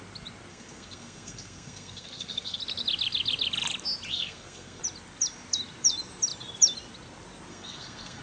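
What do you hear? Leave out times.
Small songbirds singing: three rapid, high trills of repeated notes.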